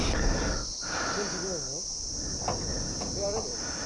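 Steady high-pitched drone of insects in the forest, with faint distant voices calling out twice in the middle.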